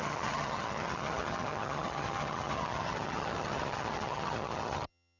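A pickup truck driving away on a paved street: steady tyre and engine noise with a faint tone drifting slightly lower in pitch, cutting off suddenly about five seconds in.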